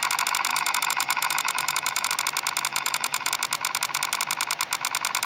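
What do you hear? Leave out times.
Planmeca Emerald intraoral scanning system running during a buccal bite scan: a loud, rapid, even buzz of fast clicks.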